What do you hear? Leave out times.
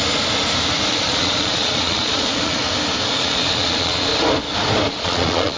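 Jet funny cars' turbine engines running loud at the starting line.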